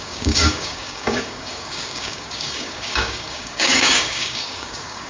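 Metal tongs clicking and scraping against a flat griddle as French toast slices are moved, a few light taps and one louder, longer scrape about four seconds in, over a faint frying sizzle. The sound cuts off abruptly just before the end.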